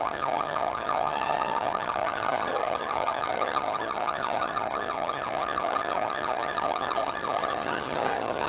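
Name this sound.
siren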